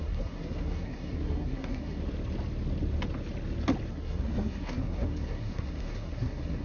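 Creel rope hand-hauled over the side of a small open boat, with a few knocks against the hull, the loudest about four seconds in. Under it runs a steady low rumble.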